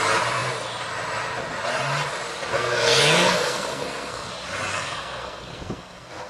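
A 4x4 off-road truck's engine revved hard in repeated bursts as it climbs over rough obstacles, the loudest rev rising in pitch about two and a half seconds in and then easing off.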